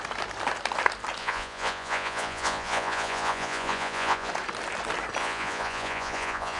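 A small audience applauding, with many dense, overlapping hand claps.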